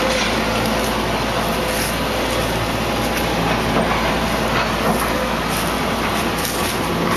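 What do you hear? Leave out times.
Link-Belt 210 hydraulic excavator's diesel engine running under load as it tears apart a wood-frame house, with timber cracking and splintering.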